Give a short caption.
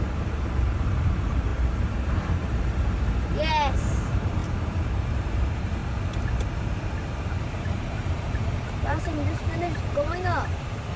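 Steady low road and engine rumble heard inside the cabin of a car moving at about 50 mph, with a few short voice calls over it.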